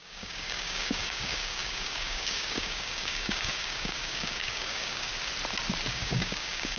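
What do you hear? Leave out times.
Steady rain, an even hiss with scattered drops ticking sharply here and there.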